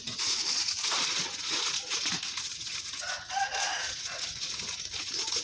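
Thin plastic bag crinkling as food is scooped into it with a ladle, with small clicks of handling. A chicken calls faintly in the background about three seconds in.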